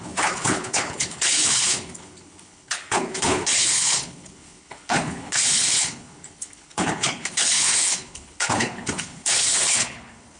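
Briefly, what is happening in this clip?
Cordless drill/driver backing out screws from the sheet-metal inducer motor housing of a gas furnace.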